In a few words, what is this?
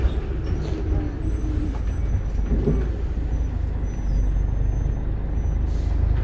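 bus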